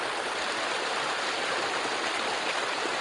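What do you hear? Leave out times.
Steady, loud rush of water from a waterfall stream tumbling over boulders.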